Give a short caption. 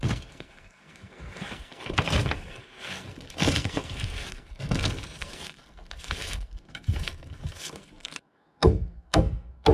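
Axe chopping into a pine log.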